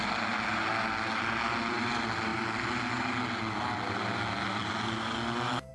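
Jetson ONE electric multirotor flying, its propellers and motors giving a steady whirring hum of several tones. It cuts off abruptly about five and a half seconds in.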